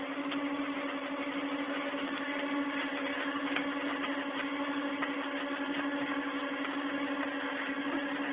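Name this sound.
radio channel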